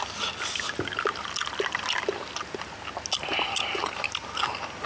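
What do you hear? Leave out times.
Close-up eating sounds: wet chewing and biting on grilled octopus, with many short crunches and clicks, and now and then a longer sip from a ceramic teacup.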